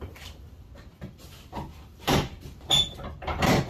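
Three sharp knocks of things being handled, starting about two seconds in and coming roughly every 0.7 s; the middle one carries a brief metallic ring.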